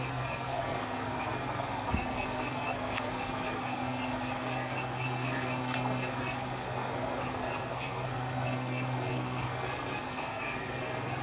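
Buddhist chanting (yeombul): a low, steady male voice held in long phrases with short breaks, over a moktak (wooden fish) struck in a quick, even beat of about four knocks a second.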